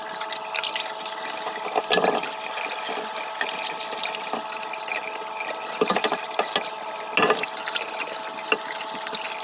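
Water from a hose splashing and dripping on a cast-iron drill press head in a steel utility sink, with many small ticks of drops. Two loud knocks, about one and a half seconds in and again near the middle, as the heavy casting is turned and bumps the sink.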